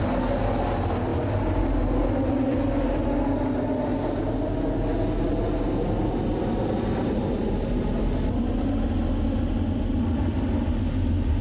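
Transall C-160 transport aircraft's turboprop engines droning steadily overhead, the pitch wavering slowly.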